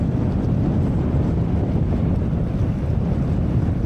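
Strong wind buffeting the microphone in a steady low rumble, with choppy sea water washing against the edge of the path.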